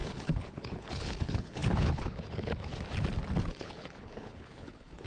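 Close, loud rustling and crunching of brush and leaf litter in irregular bursts, from someone moving through mountain undergrowth.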